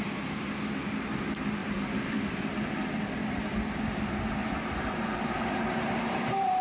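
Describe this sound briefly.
Miniature ride-on railway locomotive running along the track.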